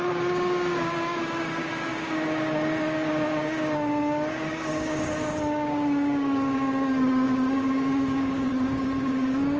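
Parkside PSBSA 20-Li B2 cordless hammer drill boring into brick in hammer mode, second gear, with a 10 mm masonry bit: a steady motor whine over the rattle of the hammer action. Its pitch sags slowly under load and it stops at the very end.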